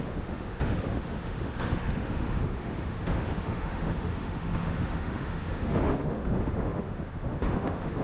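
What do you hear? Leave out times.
Ride noise from a handlebar-mounted camera on a moving bicycle.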